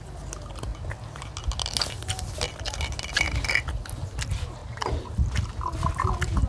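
A person chewing and crunching food close to a clip-on microphone, with many small, scattered clicks.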